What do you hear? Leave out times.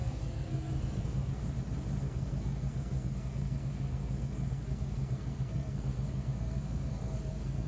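Car engine running steadily while driving, a continuous low rumble heard from inside the cabin of a hot rod.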